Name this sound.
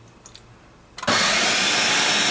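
food processor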